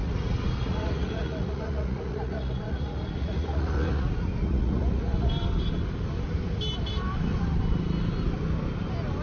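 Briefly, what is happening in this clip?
Busy street traffic: motor scooters, auto-rickshaws and cars running past, with short horn toots now and then and people's voices mixed in.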